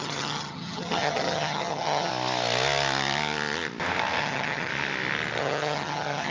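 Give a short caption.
Four-stroke pit bike engines revving hard as the bikes race past and through corners, the pitch climbing and dropping over and over as riders work the throttle and shift.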